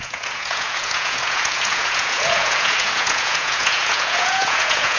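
Audience applause, starting suddenly and holding steady.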